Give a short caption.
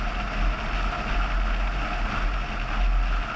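Car driving at a steady speed: continuous engine and road noise with a strong deep rumble underneath.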